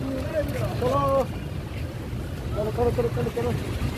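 People's voices talking briefly in two short stretches, over a steady low rumble.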